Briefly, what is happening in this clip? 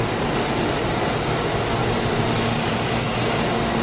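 Amtrak passenger train cars rolling past on the rails, a loud, steady rush of wheel and track noise with faint high tones.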